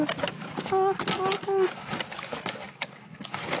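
A high-pitched voice making four short, even vocal sounds about a second in, over scattered light clicks and knocks.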